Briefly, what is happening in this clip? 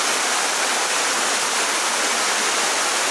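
Waterfall: a single narrow stream of water pouring off a rock ledge, a steady rush of falling water with no change throughout.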